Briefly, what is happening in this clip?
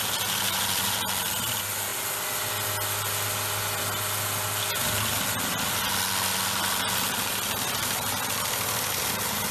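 Stump grinder's engine running hard while its spinning cutter wheel grinds into a fir stump.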